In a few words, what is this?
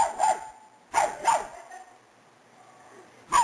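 dog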